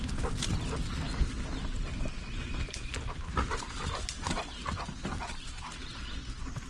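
Bicycle ride along a dirt farm trail with dogs running alongside: a steady low rumble with scattered sharp clicks and ticks.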